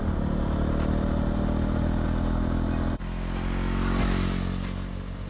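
Motorbike engine running steadily while riding, heard from the bike. About two and a half seconds in, the sound cuts to a motorbike engine heard from beside the road, swelling briefly and then fading.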